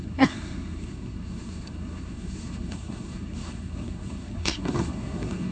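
Kei truck engine idling with a steady low hum. A single short, sharp sound cuts in about half a second in, and a few brief voice-like sounds come about four and a half seconds in.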